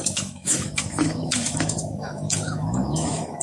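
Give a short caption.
Crisp, irregular clicks and crunches of someone eating unripe green mango, biting and chewing the hard slices and picking pieces from a coconut-shell bowl.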